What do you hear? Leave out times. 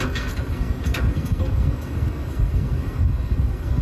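Vehicle engine idling with a steady hum, over wind rumble on the microphone.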